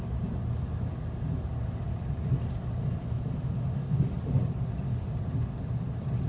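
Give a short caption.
Steady low rumble of a TEMU2000 Puyuma tilting electric train running at speed, heard from inside the passenger car, with a few faint clicks.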